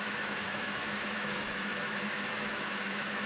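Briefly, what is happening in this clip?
Electric blender motor running steadily at one speed, blending tomato sauce, with a constant hum under a broad whirring noise.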